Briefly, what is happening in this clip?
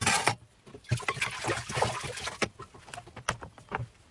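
Handling sounds at an electric crepe maker.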